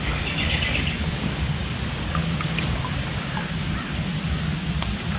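Shallow river water stirred and dripping as a clay pipe is fished off the bottom with a reach-grabber: faint small splashes and ticks over a steady low rumble, with a faint bird call near the start.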